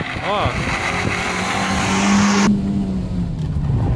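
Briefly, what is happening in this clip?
Toyota Starlet hatchback's engine under throttle as the car drives past close by.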